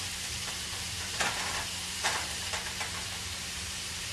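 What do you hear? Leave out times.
Thin-sliced marinated steak pieces sizzling in melted butter in a hot frying pan as more pieces are laid in by hand. The sizzle is a steady hiss, with a few sharp crackles and spits.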